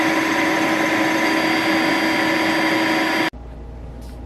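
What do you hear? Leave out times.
Instant Pot-brand countertop blender grinding black sesame seeds into powder.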